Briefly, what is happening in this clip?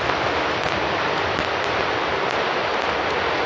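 Wood campfire crackling: a steady hiss with sharp pops at irregular intervals, about seven in all.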